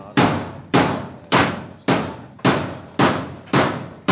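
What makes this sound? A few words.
hammer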